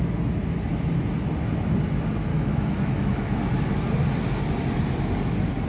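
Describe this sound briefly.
Steady road and engine noise heard from inside a moving car's cabin, a constant rumble with a low hum.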